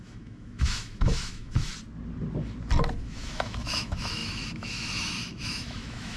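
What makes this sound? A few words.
clothes iron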